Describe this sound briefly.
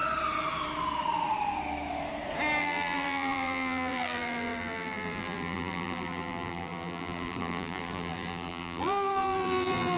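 Fire truck sirens.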